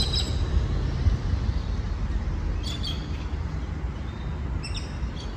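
Birds chirping in a few short bursts of calls over a steady low outdoor rumble.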